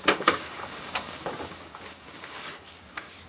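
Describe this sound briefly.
Paintbrush strokes rubbing over a rough cement wall, mixed with scattered sharp taps and clicks.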